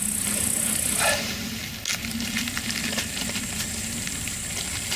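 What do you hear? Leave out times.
Hands digging in damp soil and lifting out a clump of comfrey roots: rustling and crumbling earth with a few sharp clicks.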